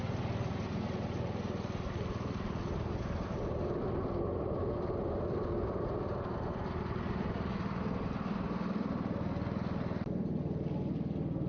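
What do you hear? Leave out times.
Briggs & Stratton 8 hp single-cylinder engine of a 1985 Toro 826 two-stage snowblower running smoothly, just after a cold pull start.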